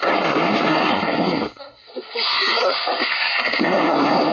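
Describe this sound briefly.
CB radio static from an SDR receiver in narrow-band FM while it is tuned across channels near 27 MHz: steady loud hiss with brief garbled snatches of voices.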